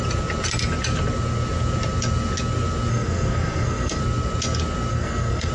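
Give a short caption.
Irregular light clicks and taps from the plastic and metal parts of a Greenworks Pro 80V push mower being handled as its handle is fitted.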